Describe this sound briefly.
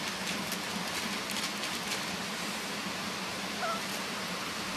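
Steady rush of flowing stream water.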